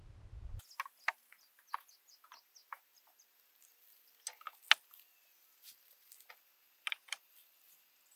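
Scattered sharp clicks and crinkles of plastic wrapping being handled, the loudest about four and a half seconds in. A low rumble opens the clip and cuts off about half a second in.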